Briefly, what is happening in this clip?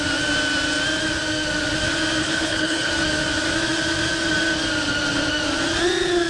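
Ducted cinewhoop FPV drone's motors and propellers whining steadily, heard from the camera on board, the pitch wavering with throttle.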